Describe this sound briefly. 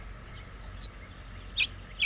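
House finch nestlings begging at feeding time.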